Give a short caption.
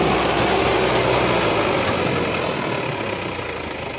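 Sonalika tractor's diesel engine running while hauling a loaded trolley.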